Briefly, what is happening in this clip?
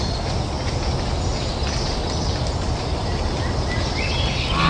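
Outdoor woodland background noise, a steady hiss.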